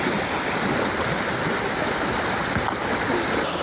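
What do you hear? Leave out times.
Shallow, fast river rushing over stones and gravel bars: a steady wash of water noise.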